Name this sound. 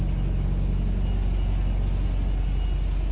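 diesel engine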